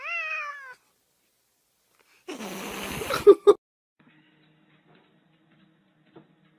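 A cat meows once, a short call that rises and then falls in pitch. About two and a half seconds in comes a loud burst of noise lasting about a second, ending in two sharp knocks. After it only a faint low hum is left.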